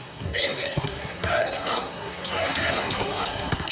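Indoor volleyball rally: the ball is struck several times with sharp slaps and thumps, and sneakers squeak on the hardwood court between hits.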